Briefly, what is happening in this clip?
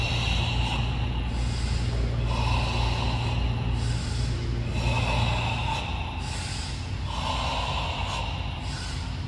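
A person breathing forcefully in a steady rhythm.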